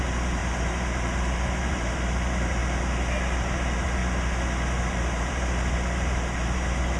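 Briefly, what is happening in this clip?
Fire engine running steadily at idle.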